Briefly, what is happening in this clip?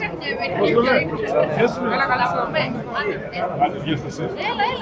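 Several people talking at once at close range, overlapping chatter.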